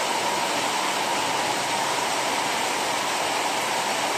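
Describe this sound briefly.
Torrential rain pouring down on a street: a steady, unbroken rush of heavy rainfall.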